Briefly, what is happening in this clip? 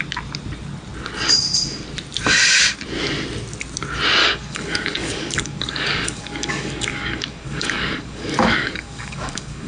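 Hands pressing and spreading crumbly dough across the top of a cake in a pan: faint soft crunching and squishing, with scattered small clicks.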